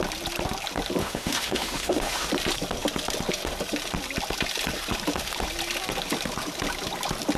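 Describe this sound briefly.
Goldens' New Model #3 sorghum mill crushing sorghum cane stalks as it is turned by its sweep pole: a dense run of irregular cracks and pops over a steady hiss.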